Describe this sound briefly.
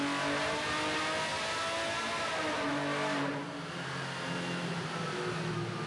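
Air-cooled four-valve racing engine with 3D-printed cylinder heads running on an engine dyno through a simulated race lap. The revs climb and fall.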